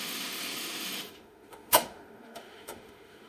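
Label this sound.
ATM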